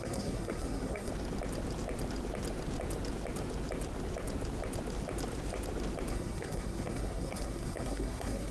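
Meccano model Stirling engine running, its mechanism clicking in an even rhythm, about three clicks a second.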